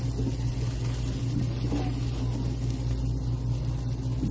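A steady low hum, with a few faint pops and crackles from a tri-tip searing on an open propane gas grill.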